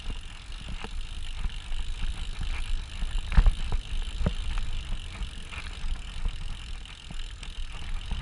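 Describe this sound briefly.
Mountain bike riding down a rough dirt trail: a steady low rumble of the tyres on the ground, with frequent sharp knocks and rattles from the bike jolting over bumps and roots.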